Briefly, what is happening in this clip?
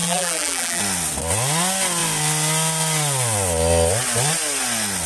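Husqvarna 395 two-stroke chainsaw revving up to full throttle and falling back to idle.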